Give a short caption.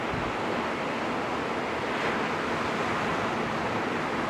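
A steady, even rushing hiss, with no separate sounds standing out.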